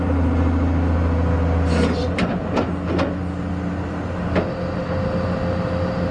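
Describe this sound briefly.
1993 Caterpillar 320L excavator's Caterpillar 3066 six-cylinder diesel running, its note shifting several times as the hydraulics work, with intermittent clanks and knocks from the machine.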